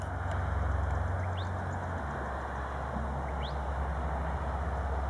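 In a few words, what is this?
bird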